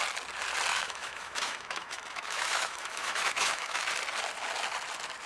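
Plastic bag of crushed Russisch Brot biscuits crinkling as it is handled and shaken out, a dense crackly rustle that stops abruptly at the end.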